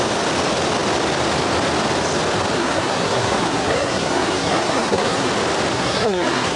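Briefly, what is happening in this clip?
Galleny Force waterfall.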